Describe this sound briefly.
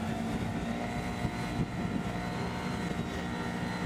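Engine of a small off-road buggy on oversized low-pressure tyres, running steadily under load as it drives into and through an icy river.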